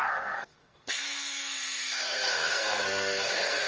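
Die grinder with a small cut-off wheel starting about a second in and cutting through the sheet-steel transmission tunnel of a car. It makes a steady high hiss, and its motor note drops in steps as the disc bites into the metal.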